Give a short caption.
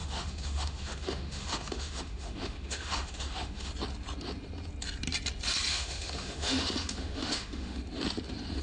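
Crunching bites and chewing of soft, frosty ice: a continuous dense crackle of many small crunches, with a steady low hum underneath.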